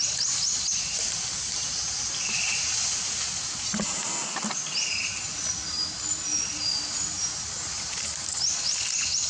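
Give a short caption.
Outdoor insect chorus.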